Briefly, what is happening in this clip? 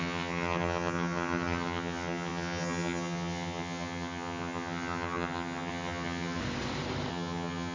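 Caterpillar 320D tracked excavator's diesel engine running steadily as the machine slews and lowers its boom into a roadside ditch, with road traffic swelling past several times.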